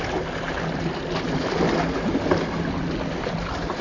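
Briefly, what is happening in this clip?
Small waves lapping and splashing against shoreline rocks, over a low steady hum.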